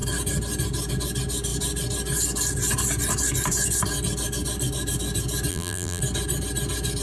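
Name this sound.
knife sharpening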